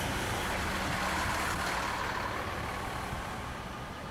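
Fire truck engine running steadily at close range, a continuous low rumble that grows slightly fainter near the end.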